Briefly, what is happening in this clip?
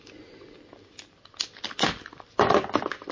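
Clear plastic packaging crinkling and rustling as it is handled and pulled out of a cardboard shipping box, in irregular crackles.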